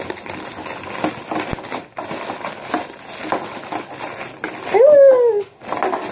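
A clear plastic packaging bag rustling and crinkling as it is handled and opened. About four and a half seconds in comes a single short vocal sound that falls in pitch.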